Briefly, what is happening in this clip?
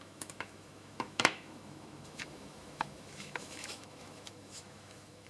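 Handling clicks and taps as multimeter test probes and a stack of coins and zinc washers are knocked together by hand. A scatter of sharp clicks.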